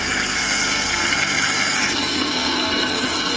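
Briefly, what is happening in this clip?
Arc welding with a gas-shielded wire-feed torch.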